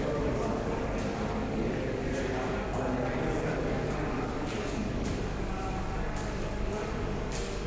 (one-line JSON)
{"title": "Praha, Poliklinika Palackého - passage", "date": "2012-10-04 10:05:00", "description": "passage ambience, short walk\n(SD702, DPA4060)", "latitude": "50.08", "longitude": "14.42", "altitude": "207", "timezone": "Europe/Prague"}